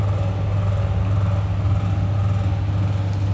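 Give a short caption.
A steady low hum of kitchen background noise.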